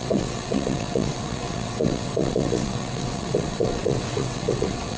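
Dry-erase marker writing on a whiteboard: short, irregular stroke sounds a few times a second, over a low room hum.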